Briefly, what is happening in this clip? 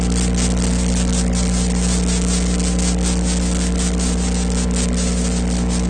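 Steady electrical hum with hiss and scattered crackles: a noise floor carrying no sound from the scene itself.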